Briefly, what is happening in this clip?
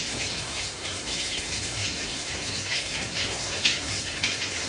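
Bath tap running at full flow into a jetted bathtub, water splashing steadily into the shallow water already in the tub as it fills. The jets are not yet switched on.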